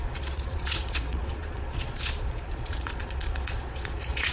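Irregular small sharp clicks and light rustling of hard plastic as the Logitech Brio webcam's hinged mounting clip is handled and worked open.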